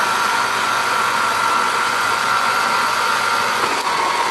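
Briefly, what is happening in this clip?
1979 Tomy Hit and Missiles toy running on its replacement motor, with a steady whirring noise and a high whine that rises slightly and later slides down.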